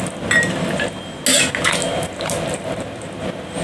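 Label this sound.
ladle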